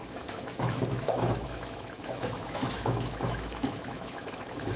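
Hot water being poured from one cooking pot into a metal pan, with a few bumps of the cookware being handled.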